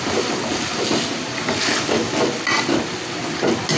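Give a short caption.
Bok choy simmering in sauce in an aluminium wok, with a steady sizzle.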